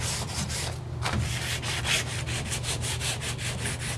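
100-grit sandpaper rubbed by hand over the primed wood of a door jamb in quick repeated back-and-forth strokes, lightly smoothing dented edges. A steady low hum runs underneath.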